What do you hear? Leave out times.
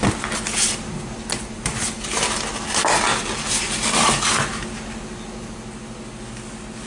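Plastic blister pack of trading cards being handled and torn open.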